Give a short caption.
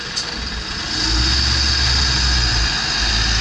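Volvo FE320 tipper truck's six-cylinder diesel engine running at idle.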